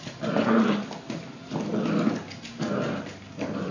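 Three-month-old Staffordshire bull terrier–miniature Australian shepherd mix puppy growling in short bouts, about one a second, while it carries a rubber ring toy in its mouth. Light clicks can be heard between the growls.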